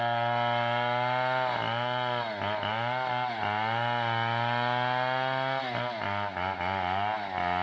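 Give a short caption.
Chainsaw cutting into an oil palm trunk at high revs.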